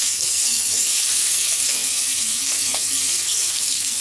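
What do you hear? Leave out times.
Turmeric-and-salt-marinated tangra fish frying in hot oil in a metal kadai, a steady loud sizzle.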